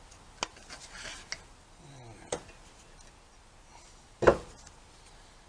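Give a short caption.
Steel screwdriver shaft clicking and scraping against a car's rear wheel bearing and grease seal inside the hub knuckle.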